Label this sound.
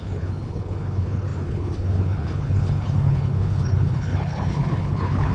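engine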